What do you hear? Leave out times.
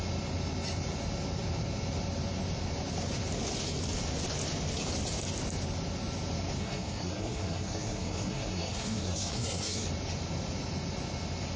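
MAN 18.220LF bus's six-cylinder diesel engine running under way, heard from inside the passenger cabin as a steady low drone with road noise.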